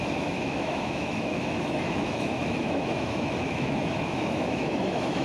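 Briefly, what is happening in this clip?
Container freight train passing close by.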